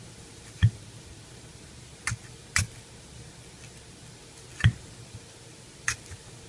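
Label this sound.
water tap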